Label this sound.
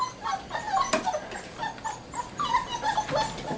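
puppy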